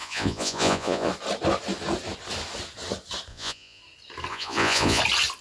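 Water splashing as a hand dips into a plastic bucket of water, then wet bread dough being squeezed and kneaded by hand in a metal pan, with a louder burst about five seconds in.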